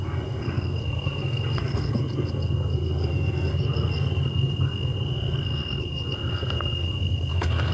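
Insects chirping faintly: a steady high trill with a quicker pulsed chirping that comes and goes over it, above a low steady hum. A couple of short rustles or crunches come near the end.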